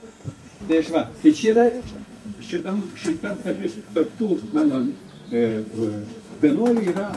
Lithuania, Juknenai, poetry event
lithuanian poet Algimantas Baltakis speaks